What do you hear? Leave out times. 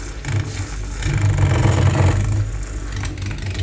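Handheld battery-powered milk frother running, its wire whisk spinning in a small plastic tub of powdered lorikeet food and water; a small-motor whir whose loudness rises and falls as the whisk is moved around.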